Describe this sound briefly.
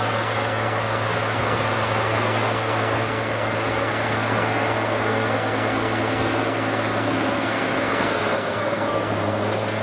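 Large four-wheel-drive farm tractor's diesel engine running steadily under load as it pulls a laser plane scraper through dry soil, a constant low drone with a broad rushing noise.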